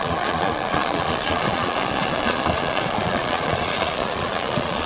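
Several swimmers splashing through a freestyle race: a steady churn of water from arm strokes and kicks across the lanes.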